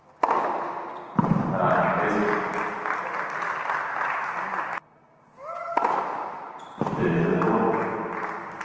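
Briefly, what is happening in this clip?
Indoor tennis match audio: a ball bouncing on a hard court and being struck by rackets, with short bursts of voices in a large hall.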